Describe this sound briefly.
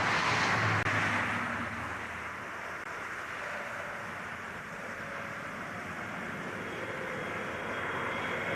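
Jet engine noise of Boeing 777 airliners on final approach, passing low overhead.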